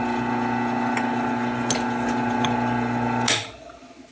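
WEN 5-speed benchtop drill press motor running with a steady hum while the small bit works in a wooden block. About three and a half seconds in there is one sharp click as it is switched off, and the hum dies away quickly.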